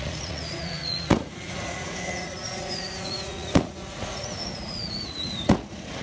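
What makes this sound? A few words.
fireworks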